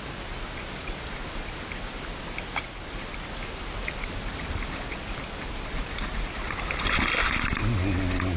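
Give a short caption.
Shallow sea water sloshing and lapping around a wading angler as a bonefish is held and released by hand.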